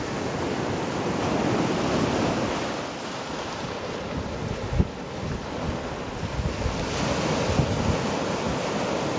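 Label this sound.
ocean surf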